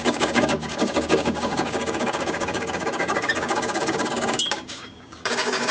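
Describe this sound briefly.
Flush-cut hand saw rasping through small protruding wooden wedges to trim them level with a hardwood board.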